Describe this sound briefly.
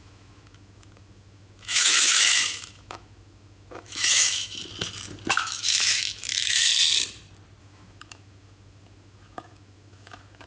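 Plastic cases and packaging being handled and opened over a tray of slime.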